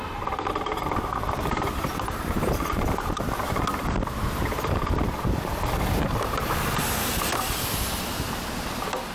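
City street traffic heard from a moving bicycle, with a heavy low rumble and many short sharp clicks and rattles.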